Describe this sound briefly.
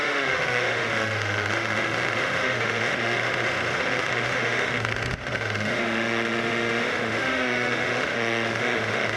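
Onboard sound of a Tamiya radio-controlled buggy driving on an asphalt road.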